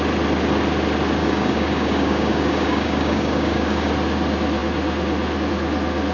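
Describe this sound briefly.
Engine of a boat-mounted crane running steadily while it holds and swings a suspended lock gate.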